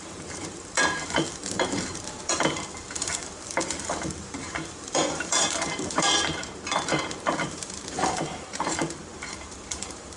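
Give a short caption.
A metal spatula scraping and stirring chopped walnuts around a stainless steel pan, in irregular scrapes and clicks.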